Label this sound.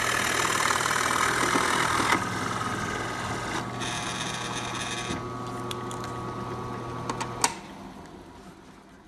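drill press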